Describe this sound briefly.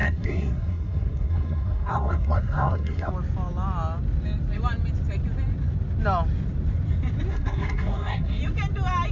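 Steady low rumble of a car on the road, heard from inside the cabin.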